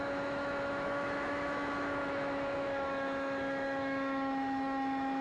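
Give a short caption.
Cox .049 two-stroke glow engine of a model airplane running at full speed in flight: one steady high-pitched drone with overtones.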